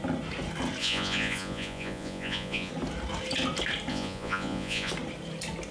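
Black rice being washed by hand in water in a glass Pyrex measuring jug: fingers stirring and rubbing the grains make irregular splashing with small clicks. It stops abruptly near the end.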